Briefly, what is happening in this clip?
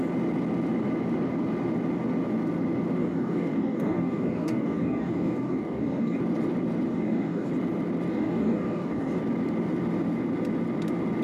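Steady in-cabin noise of a Boeing 737-800 in descent: its CFM56-7B turbofan engines and rushing airflow, a constant deep hum with thin steady whines above it.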